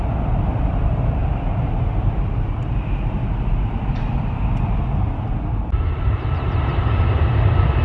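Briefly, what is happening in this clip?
Icelandair Boeing 757-200 jet engines rumbling on its landing rollout.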